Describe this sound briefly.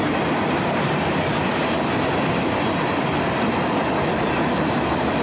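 Freight train of empty covered hopper cars rolling past: a steady rumble of steel wheels on rail with clickety-clack over the rail joints.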